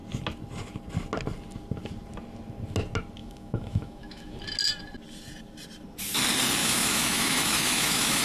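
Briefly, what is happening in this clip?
Small metal screws and sleeves being handled and a small screwdriver driving screws into a knife's stabilized-birch handle scales: scattered light clicks and scrapes.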